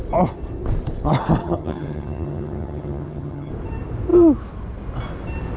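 BMX bike tyres rolling over concrete paving, a steady low rumble mixed with wind on the body-worn camera's microphone. Short voice sounds from the rider break in a few times, the loudest about three-quarters of the way through.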